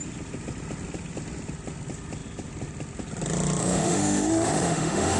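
Trials motorcycle engine idling with a steady low pulse, then revved hard about three seconds in, its pitch rising and falling over several blips as the bike launches at a steep rock climb.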